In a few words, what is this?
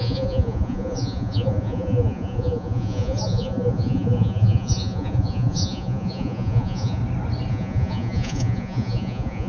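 birds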